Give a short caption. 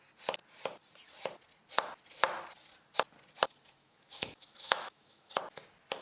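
Chef's knife chopping carrots on a plastic cutting board.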